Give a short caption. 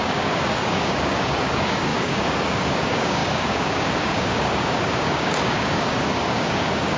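Steady rush of a shallow river flowing over a rocky bed, an even hiss with no breaks.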